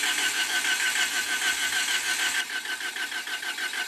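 Starter motor cranking a four-cylinder car engine, turning it over with an even rhythm of pulses, without the engine catching. The cranking gets quieter about two and a half seconds in.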